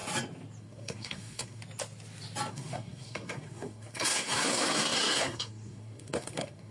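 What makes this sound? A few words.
impact wrench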